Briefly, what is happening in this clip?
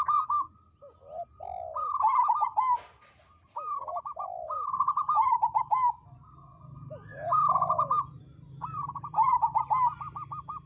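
Crossbred zebra dove (perkutut krosing) singing.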